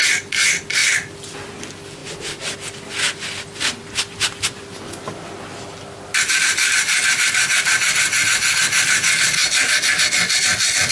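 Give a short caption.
Brass wire brush scrubbing rust off a steel plane iron clamped in a vise.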